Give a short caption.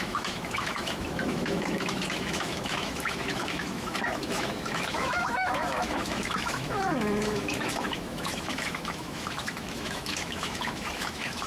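Puppies paddling and scrambling in shallow water in a plastic paddling pool: irregular small splashes, drips and patters of paws in the water.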